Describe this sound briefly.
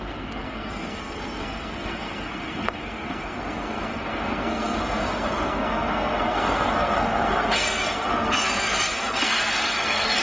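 An Intercity 125 HST with its Class 43 diesel power cars running slowly into a station, with engine and wheel noise.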